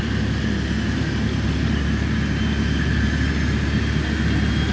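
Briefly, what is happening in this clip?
Eurocopter AS365 N3 Dauphin helicopter running on the ground.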